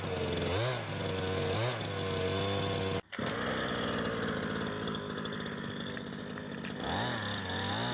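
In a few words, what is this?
RC car engine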